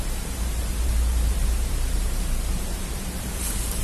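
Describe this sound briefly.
A steady low background hum.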